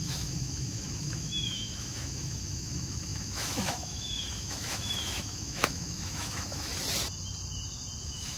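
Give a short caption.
Steady insect chorus, crickets or similar, trilling high and constant, with rows of short repeated chirps and a few light knocks and rustles.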